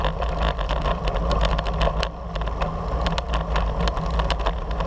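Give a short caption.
Steady rush of wind over the microphone of an action camera mounted on a racing bicycle riding at speed in a group, a loud, deep rumble that never lets up.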